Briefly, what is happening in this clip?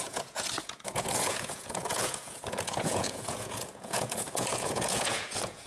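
Toy packaging being torn open by hand: cardboard backing ripping and a clear plastic blister crinkling and crackling, a run of irregular rustles and rips.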